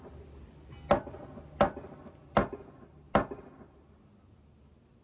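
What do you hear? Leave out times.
Hammer blows on a new wooden rim joist board, driving it sideways into its slot in the wall framing.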